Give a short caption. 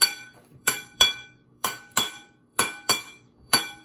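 A metal fork clinking against a bowl.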